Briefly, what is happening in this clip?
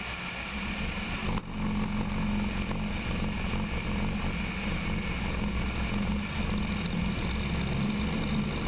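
Cessna 172's engine and propeller on a takeoff, heard from a camera on the wing.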